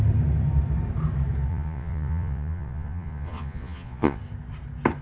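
A plastic soap case and soap bar handled in the hands, giving about four sharp clicks and taps in the last two seconds, over a low steady hum.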